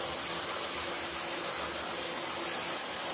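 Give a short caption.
Pressure-washer jet spraying water onto styrofoam hydroponic boards.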